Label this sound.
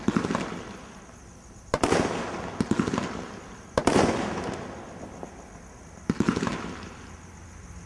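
firework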